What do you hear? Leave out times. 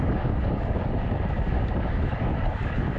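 Steady wind rush and rolling road noise of a road bicycle at racing speed, with wind buffeting the microphone.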